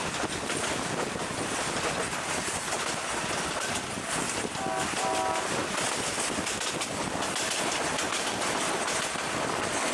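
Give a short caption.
Passenger train running along the track, heard from an open carriage window: a steady rumble of wheels on rails with short clicks from the rail joints.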